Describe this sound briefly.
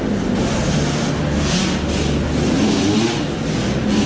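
Motocross dirt bikes running and revving as they ride and jump the track inside an enclosed hall, the engine notes rising and falling continuously.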